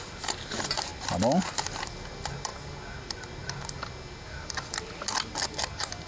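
Light, irregular clicks and taps of a clutch release bearing being handled and slid onto the gearbox's guide tube, its plastic bushing and metal parts knocking together, with several clicks in quick succession near the end.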